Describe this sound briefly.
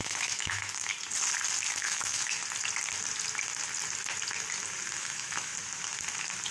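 Sliced onions frying in hot cooking oil.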